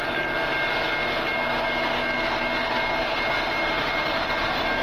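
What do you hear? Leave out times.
Approaching freight train making a steady rumbling noise.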